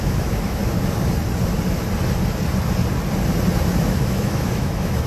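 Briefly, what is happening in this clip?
Steady road and wind rumble inside a car's cabin as it drives at highway speed.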